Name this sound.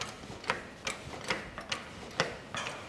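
ratchet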